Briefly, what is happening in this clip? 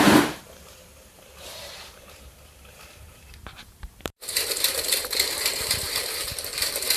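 Lego Technic creatures driven by a small electric motor, their plastic gears and parts clicking and scraping over a wooden floor.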